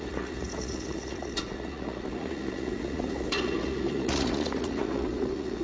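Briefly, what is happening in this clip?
Steady low rush of air on a Space Shuttle solid rocket booster falling under its three main parachutes.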